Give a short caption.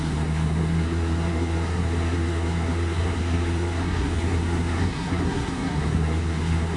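Heavy diesel engine of earthmoving machinery running with a steady low drone that breaks off briefly several times.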